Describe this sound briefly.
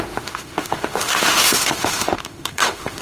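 Cardboard box being opened: a series of sharp snaps and tearing as tape and cardboard give way, with crinkling of packaging in between.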